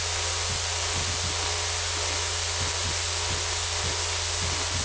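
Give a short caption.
Steady low-pitched sine test tone, the kind carried on an analog TV signal with colour bars, holding one unchanging pitch throughout, with faint irregular ticks just above it.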